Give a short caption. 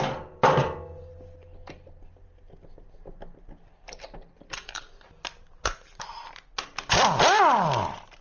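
Impact wrench hammering on the crankshaft pulley bolt of a DW12 2.2 HDi diesel engine.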